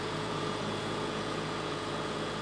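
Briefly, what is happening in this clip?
Mobile roll-packer waste compactor running steadily as it manoeuvres on its wheels: an even engine and drive hum with a few steady tones.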